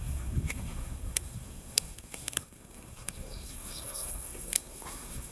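Light, scattered metal clicks and ticks of a piston ring being worked by hand into its groove on an aluminium piston.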